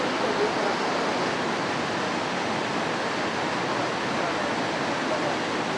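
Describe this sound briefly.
Steady rush of flowing water, an even noise with no breaks.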